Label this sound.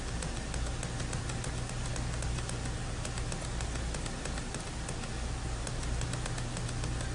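computer clicks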